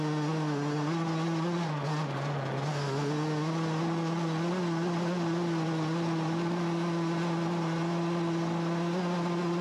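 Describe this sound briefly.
Racing lawnmower's motorbike engine running hard at high revs, heard onboard. It holds a steady note with brief dips in revs.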